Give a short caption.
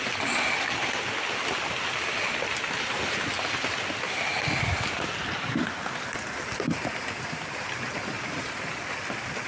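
Loose soil being scraped and scooped out of a hole by hand.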